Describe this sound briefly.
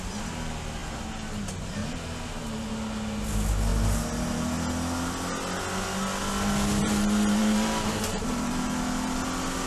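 BMW E46 race car's 3.0-litre straight-six engine heard from inside the cockpit at racing speed.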